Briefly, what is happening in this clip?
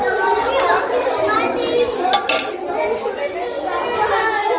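Many young children talking and calling out at once, a busy babble of small voices with no single speaker standing out.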